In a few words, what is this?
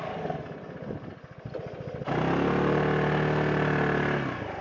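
scooter engine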